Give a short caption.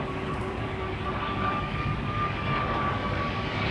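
Boeing 777-200ER jet engines on approach.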